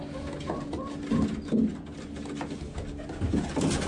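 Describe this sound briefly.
Homing pigeons cooing in the loft.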